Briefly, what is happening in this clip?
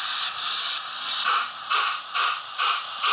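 Hornby DCC sound decoder in an OO gauge A4 model steam locomotive, playing through the model's small onboard speaker: a steady steam hiss.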